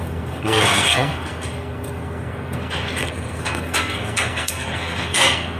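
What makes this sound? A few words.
hand tools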